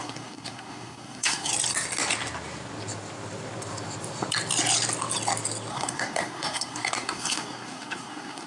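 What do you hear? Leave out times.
Ice cubes being bitten and chewed close to the mouth: soft crunches coming in irregular clusters, with a few sharp single clicks between them.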